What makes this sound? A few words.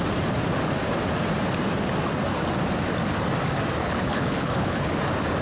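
river rapids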